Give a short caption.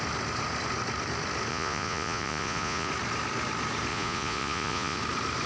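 Tractor diesel engine running steadily, driving a thresher through its PTO shaft, with a constant high whine from the machinery over the engine's rumble.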